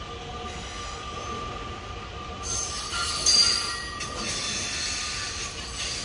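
Metra Electric bilevel electric commuter train running past and away, its steel wheels squealing on the rails in several steady high tones over a low rumble. The squeal is sharpest about three and a half seconds in. The sound cuts out abruptly just before the end.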